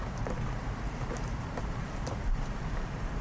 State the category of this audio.
Sound effects > Other